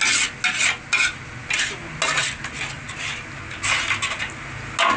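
A spatula scraping and stirring chili sambal as it fries in a metal wok, in irregular strokes with a light sizzle, and a louder clatter near the end.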